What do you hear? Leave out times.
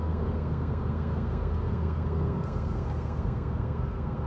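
Steady road and engine noise inside a moving car's cabin, a low rumble and hum.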